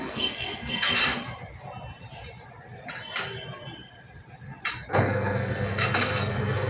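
Short metallic clinks and knocks from a steel pipe ring-rolling machine as its screw is wound down onto a 1-inch steel pipe. About four and a half seconds in, the machine's motor starts and runs with a steady hum as the rollers turn and bend the pipe.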